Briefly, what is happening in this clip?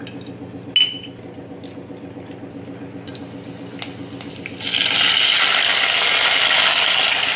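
Chopped onions, tomatoes and green chillies sizzling in hot oil in a steel pan.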